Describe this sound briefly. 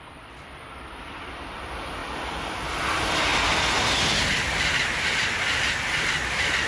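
Amtrak Acela Express electric high-speed trainset passing at speed.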